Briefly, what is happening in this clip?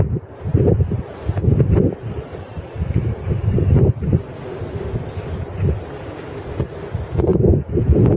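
Wind buffeting a compact camera's built-in microphone in irregular low gusts.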